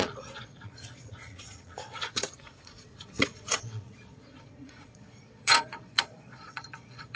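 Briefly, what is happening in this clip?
Metal tools clinking and knocking now and then.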